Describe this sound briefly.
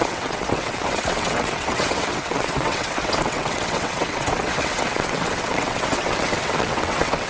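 Heavy rain pouring down steadily on the ground and surfaces, a loud, dense, even hiss.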